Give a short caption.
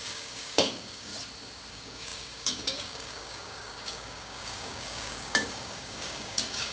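Water spinach and sesbania flowers sizzling in oil and fish sauce in a steel wok, with steady frying hiss.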